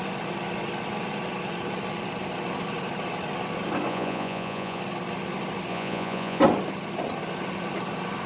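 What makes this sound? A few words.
engine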